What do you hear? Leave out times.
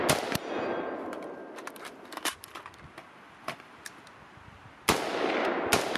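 An AR-15-style semi-automatic rifle firing single shots at an uneven pace, about five loud reports, each with a short echo, and fainter sharp clicks in between.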